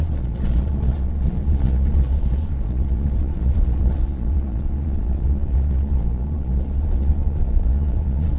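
A car driving along, heard from inside the cabin: a steady low rumble of road and engine noise.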